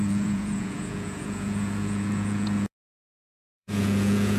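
A steady low mechanical hum with no change in pitch, broken about three seconds in by a second of dead silence where the recording is cut.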